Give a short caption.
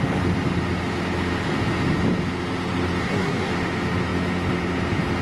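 Hitachi Zaxis ZX470-3 high-reach demolition excavator's diesel engine running steadily.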